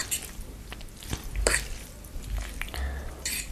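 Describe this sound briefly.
Close-miked chewing of a mouthful of black bean noodles, with a metal fork clinking and scraping on the plate as more noodles are picked up. Irregular wet mouth sounds and short clicks run throughout.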